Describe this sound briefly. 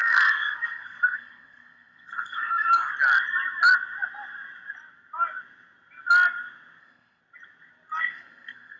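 A muffled, thin, narrow-band broadcast commentator's voice comes in broken stretches, with the words unclear. It stops and starts abruptly several times.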